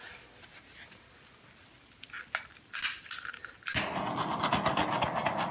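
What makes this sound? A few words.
butane torch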